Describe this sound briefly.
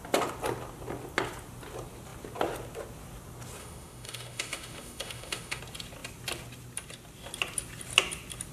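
Scattered light clicks and taps of hand tools, fasteners and plastic body panels as a motorcycle's rear bodywork is taken apart.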